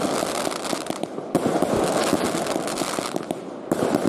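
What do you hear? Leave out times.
Loud, dense crackling and popping made of many rapid clicks.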